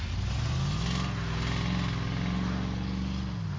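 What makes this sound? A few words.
van engine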